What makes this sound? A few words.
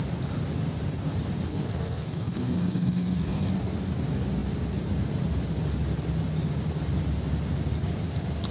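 insects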